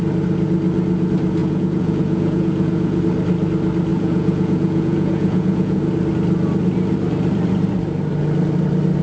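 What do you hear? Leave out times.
Ferrari Enzo's V12 engine idling steadily.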